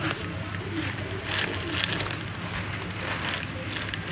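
Kittens moving about on a blanket in a cardboard box: one sharp knock just after the start, then light scratching and rustling. Faint, soft, low cooing calls rise and fall every half second or so.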